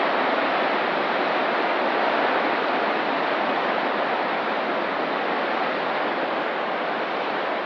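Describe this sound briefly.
Ocean surf heard as a steady, even wash of noise, with no single wave break standing out.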